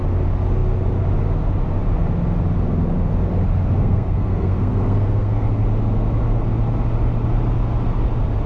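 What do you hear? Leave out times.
A 2017 Mazda MX-5's 2.0-litre four-cylinder engine running with a steady, even drone at motorway speed, heard from the open cabin with the roof down, mixed with steady wind and tyre noise.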